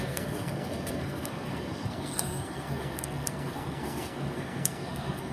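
Indian ringneck parrot nibbling a green chilli: a few faint clicks and crunches from its beak, with one sharper click about four and a half seconds in, over a low steady background hum.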